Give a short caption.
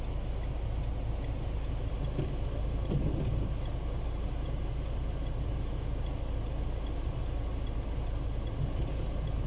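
Car engine idling, heard from inside the cabin as a steady low rumble, with a regular light ticking over it.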